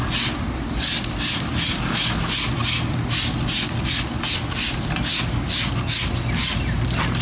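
Trigger spray bottle of wheel cleaner being squeezed over and over, a short hiss of spray with each pull, about two to three a second, with a brief pause near the end.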